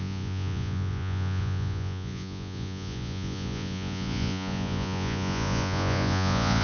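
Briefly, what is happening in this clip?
Lawn mower engine running steadily under cutting load while mowing wet grass, with a rushing noise that swells and fades several times.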